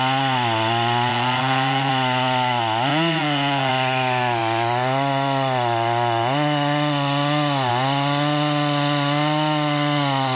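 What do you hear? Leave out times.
Solo by AL-KO 652 two-stroke petrol chainsaw running at high revs while cutting through a log. Its engine pitch keeps dipping and recovering as the chain bites into the wood under load.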